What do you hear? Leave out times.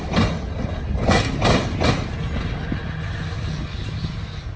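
Steel wheels of a TECO Line streetcar clunking over a rail crossing: two quick groups of three loud knocks, over the car's steady low rumble.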